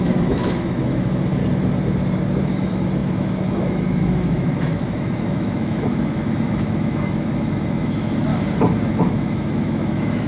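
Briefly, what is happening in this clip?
Mercedes-Benz Conecto NGT city bus heard from inside while running: a steady drone from the OM 936G CNG engine, the cooling fan and the Voith DIWA 854.6 automatic transmission.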